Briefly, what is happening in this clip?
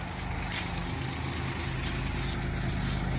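Station wagon's engine running at low speed, pulling a loaded car trailer close by. It is a low, steady hum that grows louder.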